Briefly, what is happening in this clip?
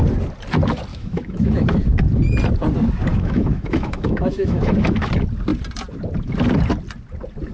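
Wind buffeting the microphone and choppy water slapping against a small wooden boat's hull, in an irregular low rumble, with indistinct voices now and then.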